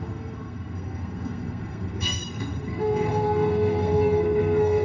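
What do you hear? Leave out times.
Long BNSF double-stack intermodal freight train rolling slowly past.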